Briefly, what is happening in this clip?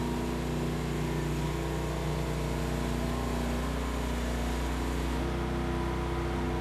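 A few clicks and knocks.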